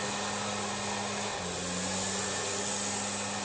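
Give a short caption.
Zenoah EBZ5100 backpack leaf blower's two-stroke engine running with a strong rush of air from the tube.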